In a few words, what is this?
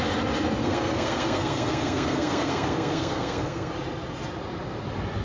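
jet airliner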